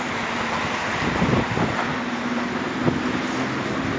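Steady road traffic noise from vehicles passing on the bridge, with a low engine hum.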